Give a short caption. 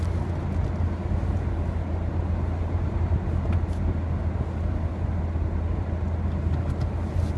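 A car's engine and road noise heard from inside the cabin while driving.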